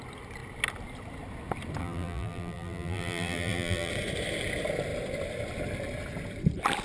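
Muffled underwater noise through an action camera's housing as it rises with freedivers: a low rumble with scattered clicks, and a rushing hiss of water that swells about halfway through. Near the end there is a sharp splash as the camera breaks the surface.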